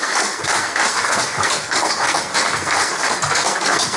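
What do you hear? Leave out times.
A concert audience clapping steadily without a break.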